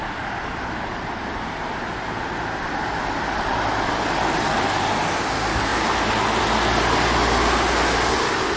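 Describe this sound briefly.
Street traffic noise: cars driving past.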